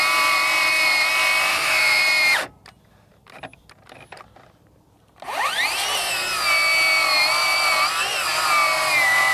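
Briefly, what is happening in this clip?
Ryobi One+ HP 18V brushless 7-1/4-inch circular saw cutting through a pressure-treated 4x4 at full depth.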